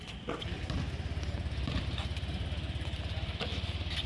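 A motorcycle engine idling with a rapid, even low throb, set against a few sharp knocks from the game on the court.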